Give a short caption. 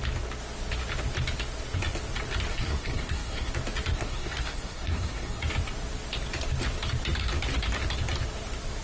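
Computer keyboard typing: runs of rapid keystrokes with short pauses between words and phrases.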